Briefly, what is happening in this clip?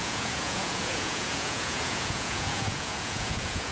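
Steady, loud rushing noise, an even hiss with uneven low rumbling underneath, like wind on the microphone or falling water.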